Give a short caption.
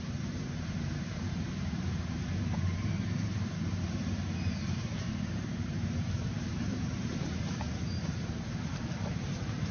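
Steady outdoor background rumble, low and even.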